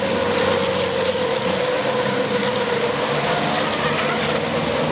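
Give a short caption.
Several race trucks' turbo-diesel engines running at racing speed.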